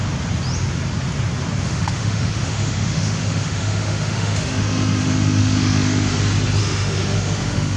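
Steady low hum of a running engine, swelling a little midway, with a few faint, short, high rising chirps and a couple of light clicks.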